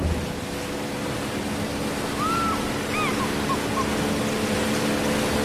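Small motorboat's outboard engine giving a steady distant drone over a steady hiss of water and wind. A bird chirps a few times in the middle.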